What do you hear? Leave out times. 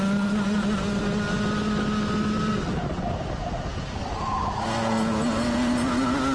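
Racing kart engine at full race pace, heard from on board: its note climbs steadily along the straights and drops sharply as the kart slows for corners, a few times over, with rushing wind noise underneath.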